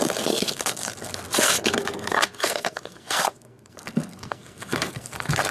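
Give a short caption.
Clear plastic shrink wrap crinkling and tearing as it is pulled off a sealed box of trading cards, in irregular crackling, rustling handfuls.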